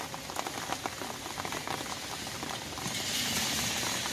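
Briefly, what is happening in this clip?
Rain falling on an open umbrella's fabric canopy, a dense steady patter of small drop hits.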